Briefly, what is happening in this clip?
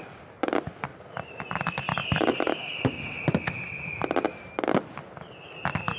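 Fireworks display: rapid bangs and crackle from aerial shells and salutes bursting.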